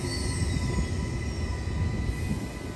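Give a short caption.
Queensland Rail electric suburban train running past close by: a steady rumble of wheels on rails that grows louder.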